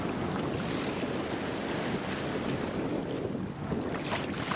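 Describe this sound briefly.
Wind buffeting the microphone over sea water lapping and sloshing.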